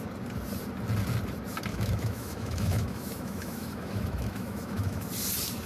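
Steady low hum of a parked car running with the air conditioning on, heard inside the closed cabin. There are faint handling clicks, and a brief rustling hiss comes near the end.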